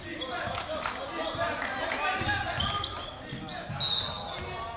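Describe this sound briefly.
Basketball dribbled on a hardwood gym floor during live play, the bounces echoing in the large gym, with players and spectators calling out and talking throughout.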